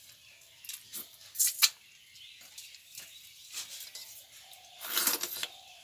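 Eating by hand from steel bowls: scattered light clicks and clinks of fingers and metal bowls, one sharper clink about one and a half seconds in, and a longer noisy scrape about five seconds in.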